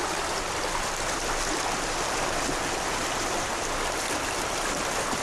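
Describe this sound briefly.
Water running steadily in a stream.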